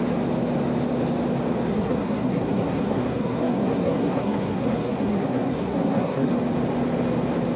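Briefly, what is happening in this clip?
Light aircraft's piston engine and propeller running steadily in flight, heard from inside the cockpit as a loud, even drone with a constant low hum and no change in pitch.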